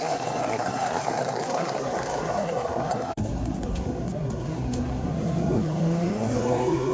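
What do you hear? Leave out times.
2001 Corvette Z06's LS6 V8 at wide-open throttle through long-tube headers, test pipes in place of the catalytic converters, an off-road X-pipe and a titanium axle-back.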